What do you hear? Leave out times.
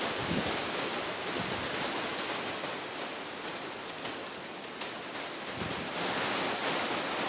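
Hurricane wind and heavy rain: a steady rushing noise, with a few gusts buffeting the microphone.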